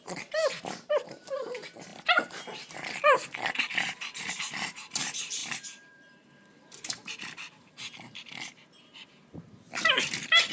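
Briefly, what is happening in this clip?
Pug barking and growling in three bouts of short yapping calls that drop in pitch, worked up and getting fierce.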